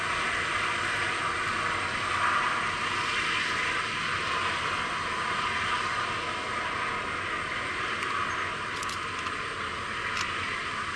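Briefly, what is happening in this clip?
Antonov An-124-100 turbine noise on the ramp.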